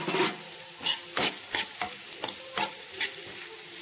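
Metal spatula scraping and knocking against a metal kadai, about two strokes a second, as black nightshade leaves are stirred into frying onions and green chillies, over a steady sizzle of hot oil.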